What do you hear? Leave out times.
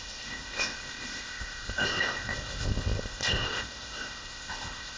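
Pork chops with peppers and onions sizzling in a cast-iron skillet, with sharp metal clinks of tongs against the pan and the ceramic plate as the chops are lifted out.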